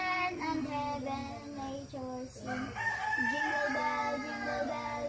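A young boy singing a Christmas carol in phrases, with a long held note about halfway through.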